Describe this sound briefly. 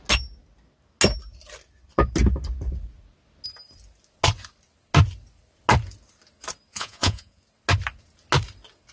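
A hatchet struck repeatedly on its back to drive the blade through a knot in a log, metal ringing at each blow.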